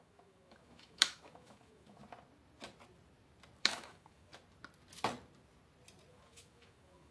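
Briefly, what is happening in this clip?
Cordless screw gun running in short bursts, backing screws out to free a DVD drive from a TV's metal chassis.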